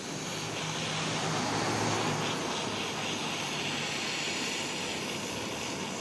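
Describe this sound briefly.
Handheld gas torch burning with a steady hiss, its flame heating the bushing on a washing-machine transmission shaft so the metal expands and the bushing loosens.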